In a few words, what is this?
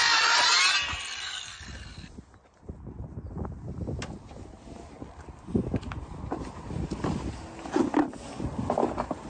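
circular saw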